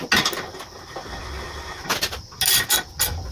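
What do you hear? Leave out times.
Ratchet wrench clicking in quick runs, several bursts with pauses between, as the leveling bolts in the steel welding-table plates are turned.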